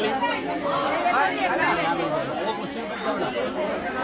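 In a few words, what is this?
crowd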